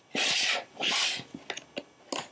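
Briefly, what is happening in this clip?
Plastic gummy-candy mold being opened and handled: three longer scraping, rustling rubs with many small clicks between them.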